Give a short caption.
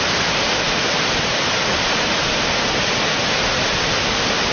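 Waterfall rushing down a rocky gorge, a steady loud rush of falling water.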